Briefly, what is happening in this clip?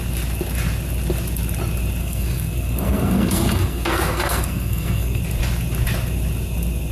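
Oiled paratha frying on a hot iron tawa: a faint steady sizzle over a low hum.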